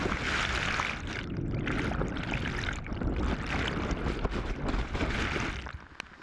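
Churning river whitewater rushing over a kayak-mounted camera as it plunges through and under the foam. The rush swells and eases every second or two and drops off briefly near the end.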